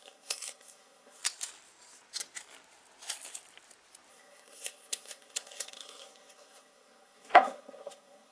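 Paring knife peeling a raw potato by hand: short, irregular scraping clicks as the blade shaves off the skin. A louder knock near the end as a knife cuts down onto the wooden cutting board.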